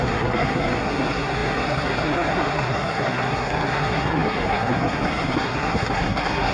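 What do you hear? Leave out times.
Go-kart engine heard from on board, its pitch rising and falling as the kart speeds up and slows through the corners.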